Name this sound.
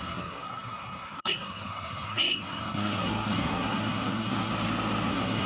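backhoe engine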